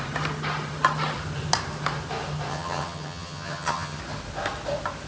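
Metal spoon stirring in a steel bowl: faint, irregular clinks and scrapes of the spoon against the bowl.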